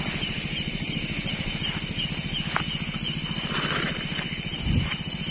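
A steady high-pitched chorus of night insects such as crickets, over the low hum of a car engine as the car pulls away. There is a brief low thump about four and a half seconds in.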